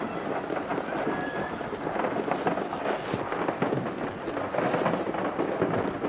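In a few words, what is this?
fireworks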